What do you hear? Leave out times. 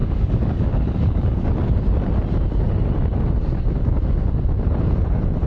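Motorcycle riding along a road, with steady wind noise rushing over the microphone and the bike's running noise underneath.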